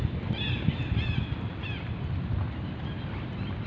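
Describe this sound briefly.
Repeated short, high chirping calls over a steady low rumble of outdoor noise.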